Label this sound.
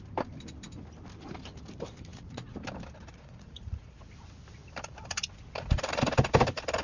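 metal parts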